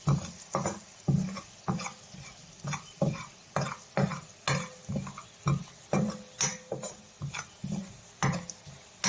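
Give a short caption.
Steel ladle scraping and knocking against a stainless steel pan while onions and spices are stirred in hot oil.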